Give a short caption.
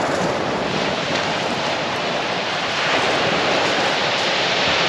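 Surf breaking on a shingle beach.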